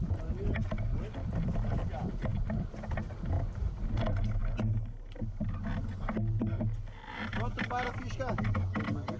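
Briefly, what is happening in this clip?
Wind buffeting a microphone mounted on a hang glider, a steady low rumble, with frequent short knocks and clatter from the glider's frame as the crew shift on the launch ramp, and some muffled voices.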